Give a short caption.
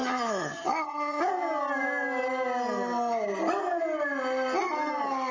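Two basset hounds howling together: long, wavering calls that slide down in pitch and overlap one another.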